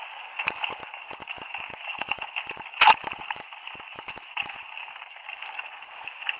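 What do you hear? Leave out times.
Mountain bike riding down a dirt singletrack.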